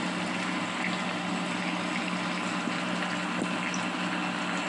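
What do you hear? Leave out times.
Hydroponic bucket's air pump running with a steady low hum while water bubbles faintly, a few small clicks from handling the plant.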